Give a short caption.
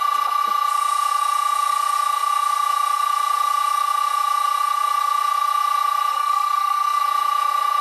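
Vintage Karger lathe running at 60 Hz on its VFD-driven electric motor: a steady high-pitched whine with several fainter steady tones above and below it.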